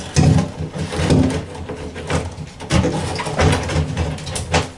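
An LED downlight with its spring clips folded up being pushed into a hole in a plasterboard ceiling: scraping and a few sharp clicks and knocks, the loudest about half a second and one and a half seconds in.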